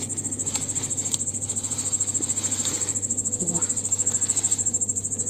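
Crickets chirping steadily in a fast, even pulsing rhythm.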